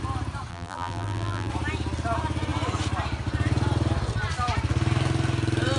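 A small engine running steadily at a low, even speed with a fast, regular pulse, over faint voices.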